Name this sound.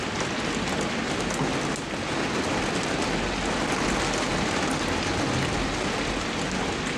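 rain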